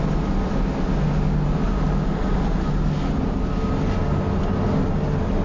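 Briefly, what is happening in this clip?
Bus engine and road noise heard inside the passenger cabin: a steady low drone with a faint, steady high whine above it.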